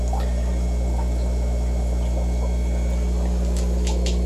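Steady low hum of running aquarium equipment, such as air pumps and filters, holding one even pitch, with a few faint ticks near the end.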